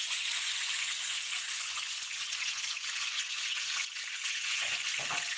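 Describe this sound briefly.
Whole fish frying in hot oil in a wok: a loud, steady sizzle that starts as the fish goes into the oil.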